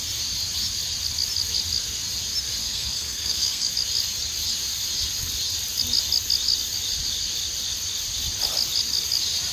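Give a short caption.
Crickets chirping in a chorus.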